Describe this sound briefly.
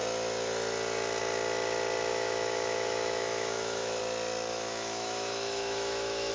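Homemade double-acting engine running steadily on compressed air at about 30 PSI, a continuous mechanical whir.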